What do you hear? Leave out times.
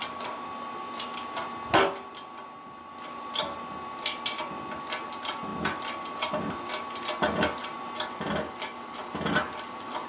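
Hand-pumped hydraulic bottle-jack shop press driving a tapered roller bearing's outer race into a mini lathe headstock: a run of irregular clicks and knocks from the pump handle and press.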